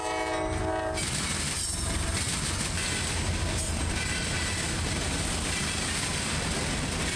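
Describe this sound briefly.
Horn of CSX CW44AC diesel locomotive 459 sounding three blasts.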